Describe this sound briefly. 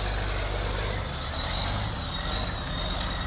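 Heavy truck engine running steadily.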